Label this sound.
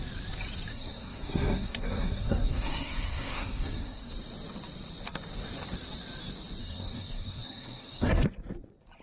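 ambience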